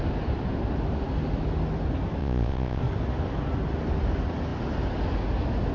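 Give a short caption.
Road traffic on a wet city street: a steady wash of engines and tyres on the wet road.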